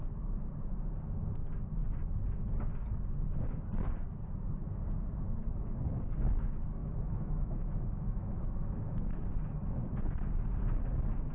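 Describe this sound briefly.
Electric-converted VW T5 van on the move, heard from inside the cab: a steady low road and tyre rumble, with occasional light knocks and rattles.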